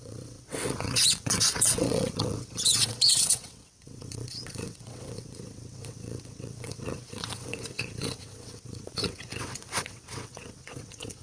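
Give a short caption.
Domestic cat eating a freshly caught mouse: many small wet chewing and crunching clicks. Before that comes a low rumbling sound.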